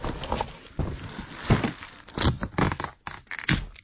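Plastic air-pillow packing crinkling and a plastic storage tote scraping and knocking against cardboard as it is worked out of a box: a busy run of irregular rustles, scrapes and knocks.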